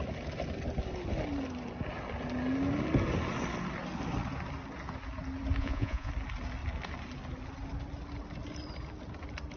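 Electric mobility scooter running along a road: a motor whine that dips and rises in pitch over the first few seconds, then holds nearly steady, over a low rumble from the wheels and wind on the microphone.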